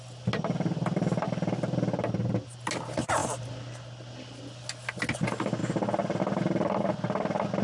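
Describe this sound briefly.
Foundry green sand being packed and rammed into a small wooden flask with a wooden rammer.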